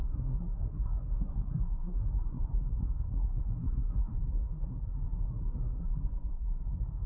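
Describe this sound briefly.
A 2021 Toyota Fortuner's naturally aspirated 2.7-litre petrol engine and its tyres making a steady low rumble while driving.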